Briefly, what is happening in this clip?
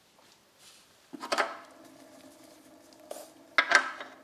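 A few clicks and knocks of parts being handled.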